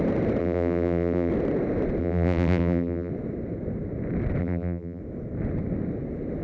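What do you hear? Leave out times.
Wind rushing over the microphone of an onboard camera on a Solius RC glider in flight.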